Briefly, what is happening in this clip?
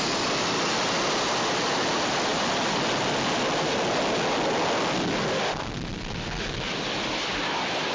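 F-35B jet engine noise at high power, in STOVL mode with the lift fan running, a loud, steady rushing jet sound. It changes abruptly several times between separate clips.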